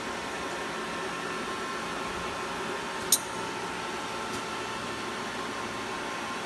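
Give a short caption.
Nakamura TW-10MM twin-spindle CNC turning center running a program: a steady mechanical hum with a faint high whine.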